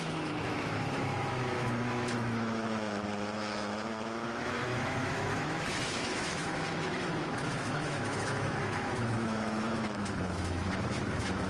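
Folkrace car's engine heard from inside the stripped cabin, driven hard: its pitch drops about two and a half seconds in and climbs again, then dips and rises once more later on. Short knocks and rattles are scattered through it.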